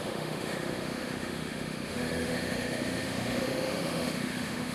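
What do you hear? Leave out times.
Vespa scooter engine running steadily while riding, with other scooters of the group nearby.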